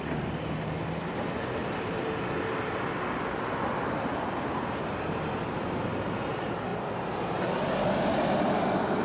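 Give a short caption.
Road traffic passing close by: cars and lorries going by one after another, each swelling and fading over a steady traffic rumble.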